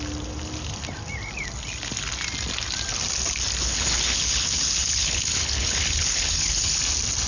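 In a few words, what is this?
watering can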